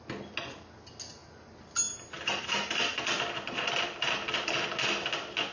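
Metal clicking and rattling as a full-length sizing die is loosened with an Allen wrench and unscrewed from the reloading press: a few separate clicks at first, then a quick, uneven run of clicks from about two seconds in.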